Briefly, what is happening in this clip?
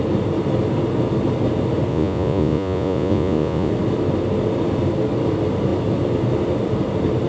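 Hotpoint Ultima S-Line tumble dryer running mid-cycle, a steady even machine hum with no knocks or changes.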